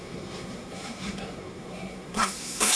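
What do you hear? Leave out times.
Toilet tank refilling.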